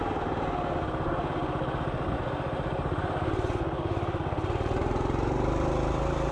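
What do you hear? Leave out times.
Coleman RT200 minibike's 200cc single-cylinder engine running under way.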